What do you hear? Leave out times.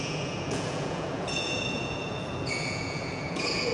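Badminton doubles rally in a large hall: sharp racket strikes on the shuttlecock, echoing, with short high squeaks of shoes on the court mat between shots.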